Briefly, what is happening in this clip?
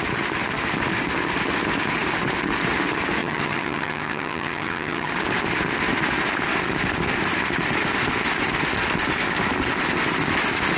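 Heavy rain falling steadily, a continuous even hiss of downpour.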